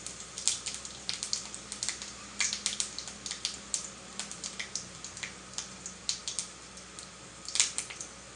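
Bengal five-spice seeds (panch phoron) and a dry red chilli frying in hot mustard oil in a steel kadai, the seeds crackling and spitting with irregular sharp pops.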